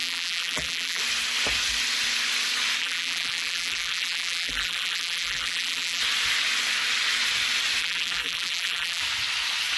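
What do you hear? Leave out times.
Cobia fillet frying in butter in a pan on medium-high heat: a steady sizzling hiss.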